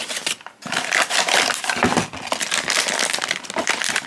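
Blind-box packaging being opened by hand: irregular crinkling and rustling, with a short lull about a second in.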